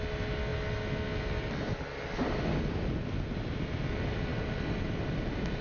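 Vespa scooter under way: heavy wind buffeting on the microphone over the scooter's steady engine hum. The hum fades under the wind about two seconds in.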